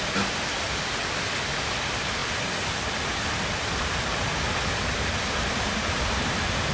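Steady, even rushing noise with the low rumble of a distant double-headed freight train growing slowly louder as it approaches.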